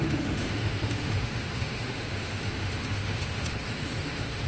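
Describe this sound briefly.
Eel fillets sizzling on a wire mesh grill: a steady hiss of cooking juices with scattered sharp pops and crackles.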